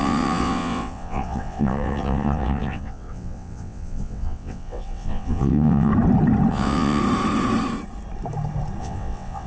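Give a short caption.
A scuba diver breathing underwater through a regulator.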